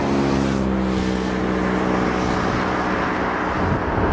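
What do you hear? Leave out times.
Boeing OC-135B's four TF33 turbofan engines at takeoff power during the takeoff roll: a steady jet roar, with wind buffeting the microphone.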